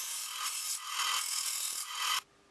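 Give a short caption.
Bandsaw blade cutting through a wenge board.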